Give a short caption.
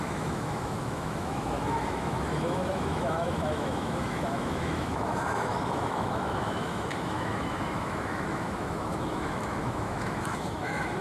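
Outdoor background: a steady noise haze with indistinct distant voices and a few faint bird calls.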